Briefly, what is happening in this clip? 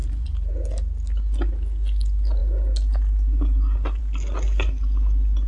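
A person chewing a mouthful of stir-fried instant noodles close to a clip-on microphone, with many small wet clicks and smacks over a steady low hum.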